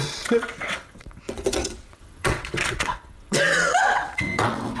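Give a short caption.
Frozen food packages rustle and clatter as they are pulled from a freezer.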